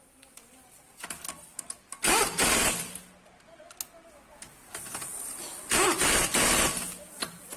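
Pneumatic impact wrench hammering on the wheel bolts of a Renault Clio 4 in two short runs, about two and a half seconds in and again about six seconds in, the second about a second long. Light metal clinks come between the runs as the bolts and socket are handled.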